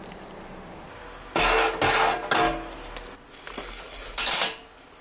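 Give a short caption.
Small steel parts of a Walther P38 pistol clinking and clattering as they are handled and set down: three short bouts of metallic knocks with brief ringing.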